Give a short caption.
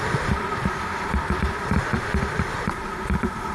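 Raleigh Mustang Elite bicycle ridden over a bumpy road surface: constant irregular rattling and knocking over a steady rolling noise.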